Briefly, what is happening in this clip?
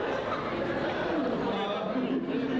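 Speech: a man talking into a microphone over the chatter of a hall audience.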